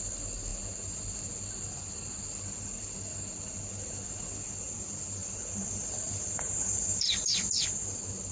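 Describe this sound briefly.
Night crickets trilling steadily at a high pitch.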